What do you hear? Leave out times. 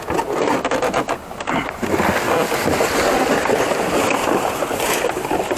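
Irregular knocks, thuds and scraping of wooden doors and scrap debris being stepped on and shifted inside a dumpster.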